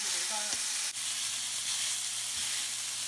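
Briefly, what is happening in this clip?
Chopped steak and onions sizzling in a stainless steel skillet as a wooden spatula stirs them.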